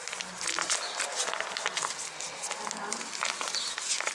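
Foil grease sachet crinkling as it is squeezed into a CV joint, making scattered sharp crackles and clicks, with a cluster about a second in.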